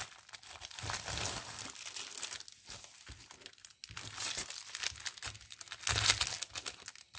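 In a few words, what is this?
packaging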